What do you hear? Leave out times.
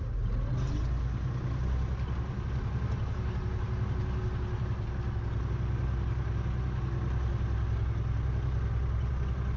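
Steyr 964 Turbo tractor's diesel engine running steadily under load, heard inside the cab.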